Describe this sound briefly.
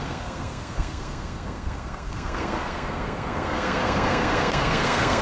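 Small waves washing up onto a sandy beach and sliding back.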